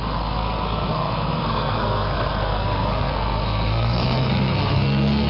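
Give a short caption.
Fire truck's diesel engine running.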